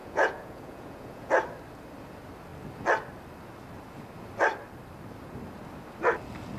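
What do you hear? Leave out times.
A dog barking: one bark.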